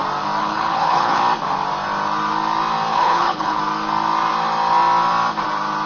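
Acura NSX GT3 race car's twin-turbo V6 heard from inside the cockpit, accelerating hard and upshifting three times about two seconds apart, the pitch climbing between each shift.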